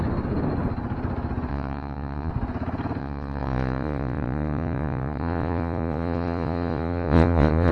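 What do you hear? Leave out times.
Yamaha Raptor 700R sport quad's single-cylinder four-stroke engine running at low speed while the quad rolls along, with a couple of sharp knocks.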